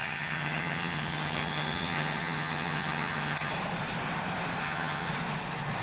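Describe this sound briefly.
Turbine engines of a firefighting helicopter starting up.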